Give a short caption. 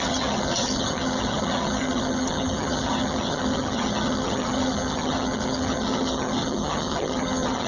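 Electric hydraulic power pump humming steadily, one even tone.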